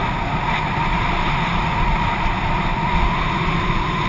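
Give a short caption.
Wind rush on a GoPro mounted on a downhill mountain bike rolling down a forest road, over a low rumble from the tyres on the road surface. It grows louder as speed builds.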